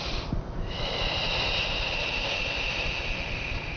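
A deep, slow breath out through the nose, a long airy exhale taken on a cued full breath cycle. It begins about a second in and fades near the end.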